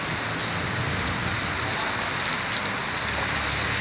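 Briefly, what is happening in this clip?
Steady heavy rain hissing on a wet street.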